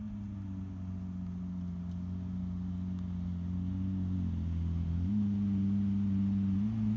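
Lamborghini Aventador's 6.5-litre V12 running at low revs as the car creeps slowly past, growing louder as it comes near. The engine note steps up slightly about five seconds in and rises and falls in a short light blip near the end.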